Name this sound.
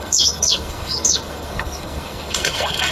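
splash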